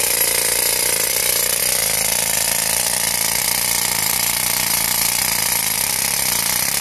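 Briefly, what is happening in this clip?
Hand-held pneumatic rock drill hammering as it drills a hole into rock: a loud, fast, even hammering that runs without a break.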